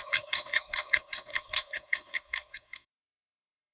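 Rapid ticking, about five evenly spaced ticks a second, growing fainter and stopping about three seconds in, over a faint steady tone.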